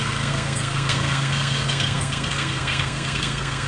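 Steady low hum of an idling vehicle engine, with a few faint taps over it.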